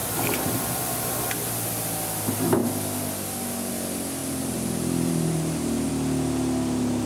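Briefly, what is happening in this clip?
Bench grinder motor running with a steady hum.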